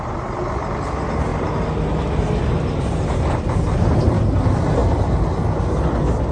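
Heavy dump truck driving past close by: its diesel engine and tyres on gravel make a steady rumble that gets louder about halfway through.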